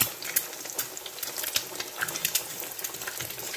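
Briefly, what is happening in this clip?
Quail eggs frying in hot oil in a cast-iron skillet, sizzling with a steady crackle of small pops, and a metal fork now and then scraping and tapping the pan as the eggs are turned.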